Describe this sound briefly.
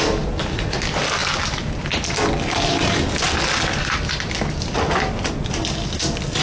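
Blue painter's tape being peeled off a freshly painted grille shell and crumpled up: an irregular run of tearing rasps, crackles and sharp snaps.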